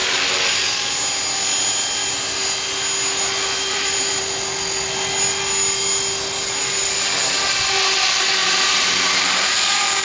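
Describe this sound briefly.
Align T-REX 450SE v2 battery-powered RC helicopter flying and hovering low: a steady high whine from its electric motor and gears over the rushing swish of the main rotor.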